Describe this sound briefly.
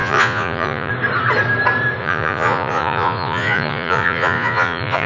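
A flock of young Aseel and Shamo chickens clucking and calling all at once, with sharp bursts of wing flapping as they jump up in a scramble.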